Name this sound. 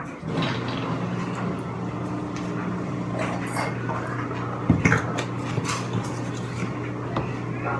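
hum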